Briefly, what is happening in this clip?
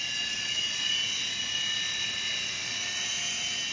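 Auldey SkyRover Navigator toy RC helicopter in flight: its small electric motors and rotors give a steady high-pitched whine over a whirring hiss.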